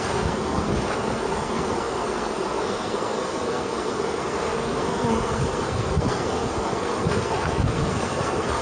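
Carniolan honeybees buzzing steadily around an opened hive during honey harvest, with a few soft low bumps in the second half.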